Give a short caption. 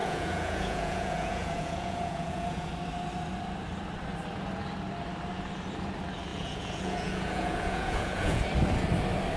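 Several go-kart engines whining as the karts race around the track, their pitch rising and falling as they accelerate and lift off for corners.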